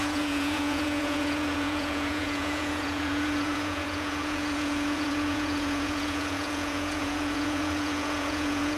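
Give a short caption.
Tractors running at work on a maize silage clamp: a steady, loud engine drone, with high whines that rise and fall in pitch as a tractor drives back and forth over the pile to compact the chopped maize.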